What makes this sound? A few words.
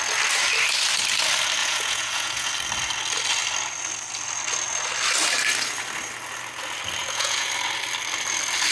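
toy car track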